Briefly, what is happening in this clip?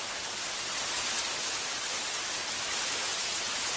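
Heavy rain falling steadily, an even hiss with a few sharper drop ticks here and there.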